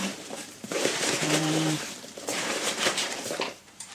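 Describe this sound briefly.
Packaging crinkling and rustling as it is handled and unwrapped, in irregular swells of crackle.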